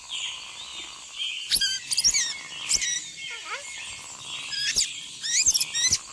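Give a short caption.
Forest ambience.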